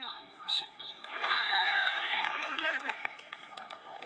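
Several voices shouting together: a few short calls, then a loud overlapping outcry of about a second and a half that fades away.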